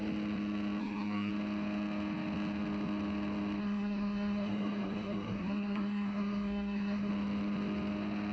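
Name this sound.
boat motor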